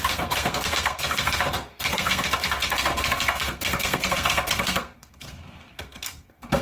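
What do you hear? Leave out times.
Vendex 750 manual typebar typewriter. Scattered light clicks come first as a sheet of paper is fed in.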